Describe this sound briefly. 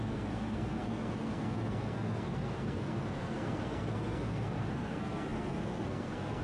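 Railway station noise.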